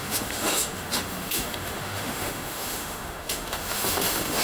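Scattered sharp clicks and light knocks with some rustling: hands working on a mountain bike in a repair stand.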